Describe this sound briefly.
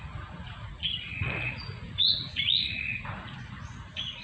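Wild birds calling.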